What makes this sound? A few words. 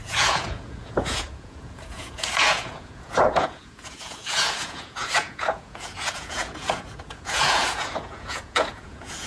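paper pages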